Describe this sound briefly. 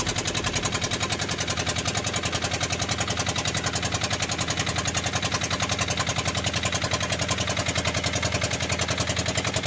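Engine of a motorized outrigger boat (bangka) running steadily under way, a fast, even stream of exhaust pops; rather noisy.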